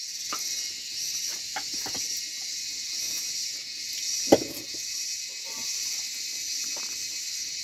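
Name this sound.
rooster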